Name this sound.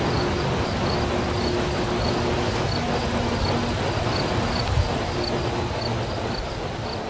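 cricket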